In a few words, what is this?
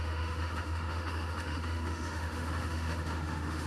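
earthmoving machinery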